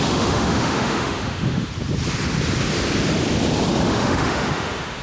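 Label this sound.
ocean waves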